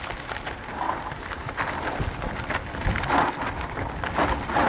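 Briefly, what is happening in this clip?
Mountain bike riding fast down a rough dirt trail: continuous crunch of tyres on gravel and rattle of the bike shaking over rocks and roots, with frequent sharp knocks.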